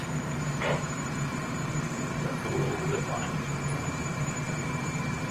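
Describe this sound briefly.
Steady hum and drone of a glass-shop furnace and its burner blower, with a few light clicks of the steel blowpipe being rolled along the bench arms.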